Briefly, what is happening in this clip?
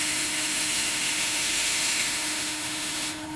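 Surgical drill with a long zygomatic implant drill bit running at a steady pitch while it cuts into a plastic skull model, its motor whine under a gritty grinding hiss.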